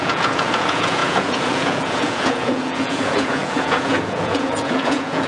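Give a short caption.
Caterpillar 352F XE crawler excavator travelling slowly on its tracks: the 12.5-litre Cat C13 ACERT diesel engine runs steadily under the clatter of the steel track chains.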